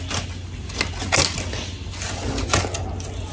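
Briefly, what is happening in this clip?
Paper being handled: a string of short rustles and crackles.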